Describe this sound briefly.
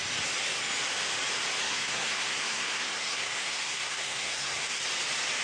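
BR Standard Class 4 steam locomotive 75029 hissing loudly as steam blasts from its open cylinder drain cocks.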